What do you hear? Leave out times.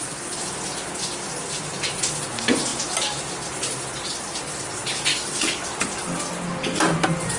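Metal spoon stirring and scooping cooked white rice in an aluminium pot, clinking and scraping against the pot's side and rim.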